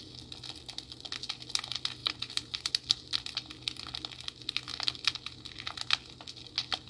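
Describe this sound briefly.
Fireplace crackling.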